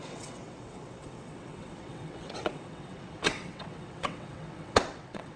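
A deck of stiff paper punched cards being handled: cards taken out of the card sorter's pockets and stacked back up, with a few sharp taps a second or so apart as the deck is knocked square against the machine, over a faint steady hum.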